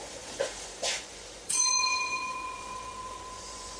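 A small bell struck once, a little under two seconds in, its clear ring fading slowly over the following seconds: the bell that marks the start of Mass as the priest comes to the altar. A few soft knocks come before it.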